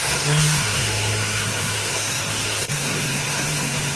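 Electric jigsaw running steadily as it cuts through calcium silicate board, with a brief dip in the sound nearly three seconds in.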